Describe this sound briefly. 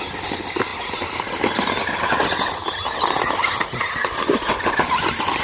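Remote-control monster ball toy's small electric motor whining steadily as the toy tumbles across grass and dry leaves.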